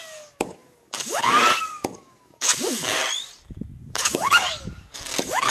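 Low-noise fireworks going off in quick succession: about six sudden starts, each followed by a hiss and a whistling tone that rises and then falls away.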